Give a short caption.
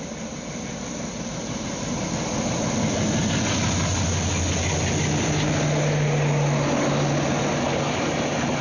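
Express train passing close by at speed.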